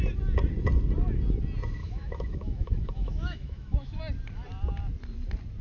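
Wind buffeting the microphone as a steady low rumble, with faint, indistinct shouts and talk from players across the field.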